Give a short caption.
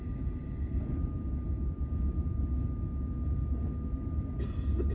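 Interior running noise of an Alstom Comeng electric suburban train at speed: a steady low rumble of wheels on track.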